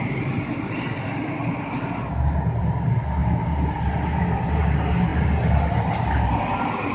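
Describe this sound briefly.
1800mm vertical glass washing machine running.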